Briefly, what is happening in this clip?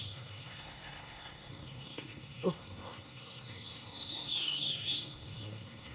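Forest ambience: a steady high-pitched insect drone.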